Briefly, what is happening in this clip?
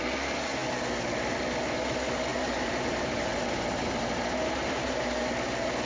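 Harbor Freight Storm Cat two-stroke portable generator spun over by a cordless drill on its flywheel bolt.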